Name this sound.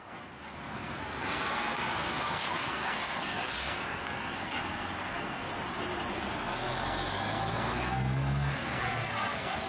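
road traffic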